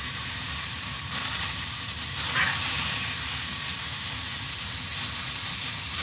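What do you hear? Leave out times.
Angle grinder running continuously against a metal tube loop, grinding it: a steady high whine over dense grinding noise, dipping briefly now and then.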